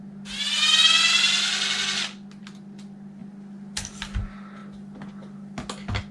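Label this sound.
cordless drill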